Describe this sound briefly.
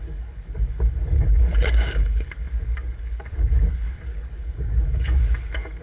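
Wind buffeting the microphone and water rushing along the hull of a Musto Skiff sailing fast downwind under spinnaker through chop.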